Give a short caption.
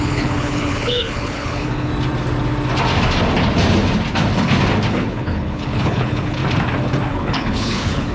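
Liebherr R976 crawler excavator's diesel engine running steadily under hydraulic load as the machine swings its bucket over a tipper truck.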